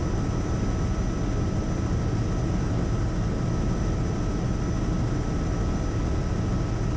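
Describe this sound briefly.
Helicopter in flight: a loud, steady drone of the engine and rotors with a thin, steady whine over it.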